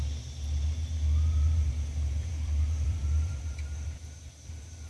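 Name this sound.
traffic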